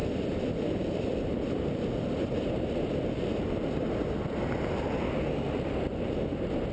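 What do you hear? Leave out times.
Steady wind noise buffeting the microphone of a camera mounted on a moving bicycle: a loud, even, low rumble.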